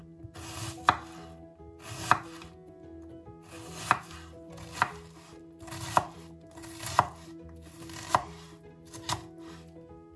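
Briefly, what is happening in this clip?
Knife dicing an onion on a wooden cutting board.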